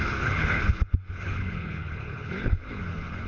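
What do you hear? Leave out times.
Motocross bike engine heard from the rider's helmet, revving up and down as it accelerates along the straights and shuts off into corners, with the pitch rising and falling repeatedly and several short, sudden drops.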